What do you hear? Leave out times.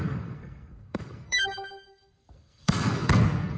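Volleyball drill.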